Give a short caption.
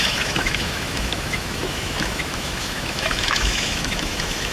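Kayak paddle strokes splashing and water lapping against a plastic kayak hull on choppy sea water, with irregular small splashes throughout.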